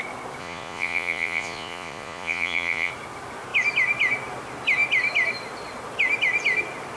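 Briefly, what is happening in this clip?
Northern mockingbird singing: a near-continuous run of short chirped phrases, each note repeated several times in quick succession before the bird switches to a different one.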